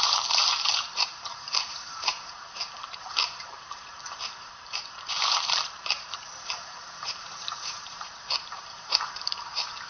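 Small loudspeaker of a Märklin H0 model's sound decoder playing a stretch of crunching and scraping noise with irregular sharp clicks, a recorded work-site sound.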